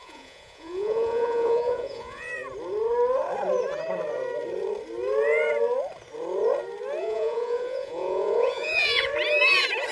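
Spotted hyenas calling excitedly: many overlapping rising-and-falling whoops and squealing yelps, starting about half a second in, with a denser flurry of higher-pitched calls near the end.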